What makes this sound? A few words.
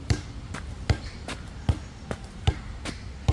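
basketball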